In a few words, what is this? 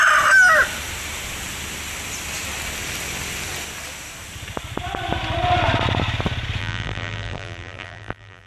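rooster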